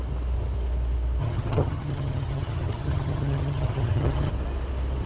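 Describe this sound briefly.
An engine running steadily with a strong low hum and road or wind noise, heard from aboard the moving vehicle.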